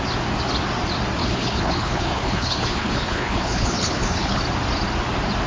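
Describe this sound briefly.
Birds chirping in many quick, short calls over a steady background noise and a low hum.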